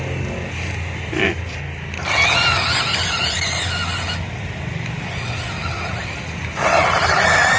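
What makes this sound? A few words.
RC car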